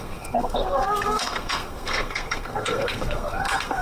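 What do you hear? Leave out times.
Domestic hens clucking in several drawn-out calls that bend in pitch.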